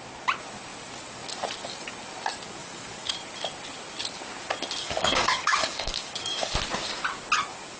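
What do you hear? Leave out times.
Pet rosella chattering in bursts of rapid, high repeated notes.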